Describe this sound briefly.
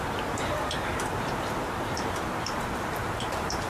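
Steady rain hiss, with scattered high ticks of single drops landing at uneven intervals.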